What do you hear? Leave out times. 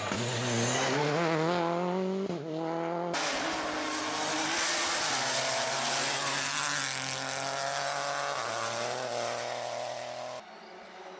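Rally cars driven flat out on a tarmac stage, one a Citroën C3 rally car: engines revving hard, pitch climbing through each gear and dropping sharply on lifts and downshifts into corners. Several passes follow one another with abrupt cuts.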